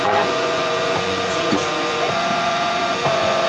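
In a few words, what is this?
3D printer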